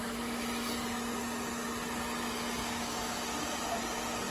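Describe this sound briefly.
Handheld electric hair dryer running, a steady hum with the rush of blown air, drying a puppy's fur.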